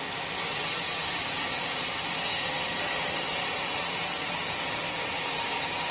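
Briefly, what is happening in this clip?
Band sawmill running, its vertical blade cutting lengthwise through a mahogany log: a steady hiss of sawing.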